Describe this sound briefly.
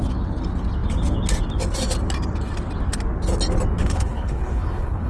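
Scattered light metal clicks and clinks as the perforated metal plates of a folding Bushbox stove are taken from their fabric pouch and slotted together.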